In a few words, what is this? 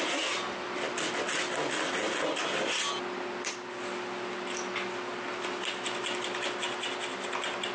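hand saw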